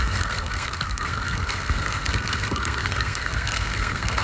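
Fishing reel buzzing steadily for about four seconds, stopping near the end, as the kite pulls on the line; wind rumbles on the microphone underneath.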